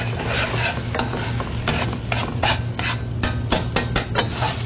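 Ground beef, pork, veal and Italian sausage browning with diced carrot and celery in a stainless steel sauté pan, sizzling steadily while metal tongs stir it, clicking and scraping repeatedly against the pan.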